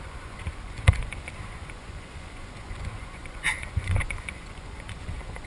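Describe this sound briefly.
A rock climber's hands, shoes and gear scraping and knocking against granite during a lead climb.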